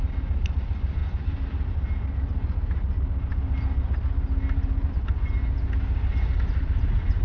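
Steady low outdoor rumble, with a faint hum that comes and goes and scattered faint clicks.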